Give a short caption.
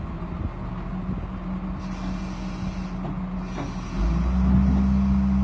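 Truck-mounted crane's engine running as the crane hoists a small boat out of the water, with two brief hisses.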